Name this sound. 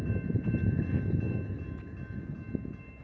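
train horn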